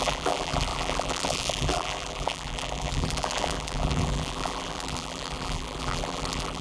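Mountain bike rolling down a dry dirt trail: wind buffeting the microphone, with tyre noise on the dirt and scattered rattles and clicks from the bike over the bumps.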